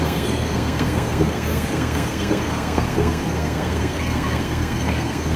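Automatic carousel screen-printing press running: a steady, pulsing low mechanical rumble with hiss, and a faint high falling whine now and then.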